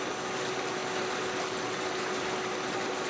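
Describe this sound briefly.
Hot tub jets running: a steady rush of churning, bubbling water, with a steady hum underneath.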